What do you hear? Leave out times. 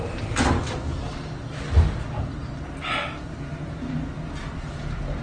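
1972 Otis traction elevator.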